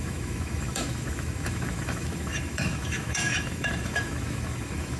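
Stainless steel spoon clinking against a glass batter bowl and an enameled Dutch oven while dumpling batter is scooped and dropped into broth: about five sharp clinks, the loudest a little past the middle, over a steady low hum.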